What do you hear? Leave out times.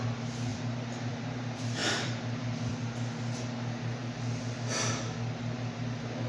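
A man breathing hard while recovering after a weightlifting set.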